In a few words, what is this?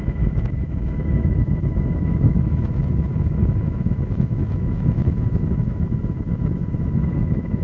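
wind rumble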